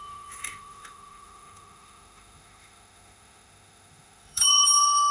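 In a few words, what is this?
service bell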